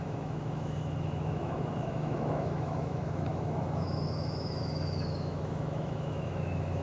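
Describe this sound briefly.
Steady low motor hum over an even background noise.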